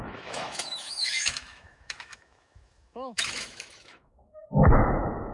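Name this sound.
shotgun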